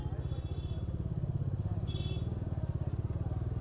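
Motorcycle engine running at low revs with a steady, rapid putter as the bike creeps through a crowded street. Two short horn beeps sound from traffic, one at the very start and a higher one about two seconds later.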